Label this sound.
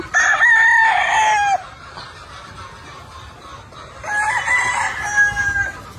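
rooster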